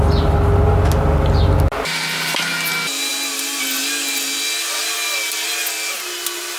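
An engine running steadily with a low rumble, cutting off abruptly a little over one and a half seconds in. A single sharp click follows about a second later, then only faint small ticks.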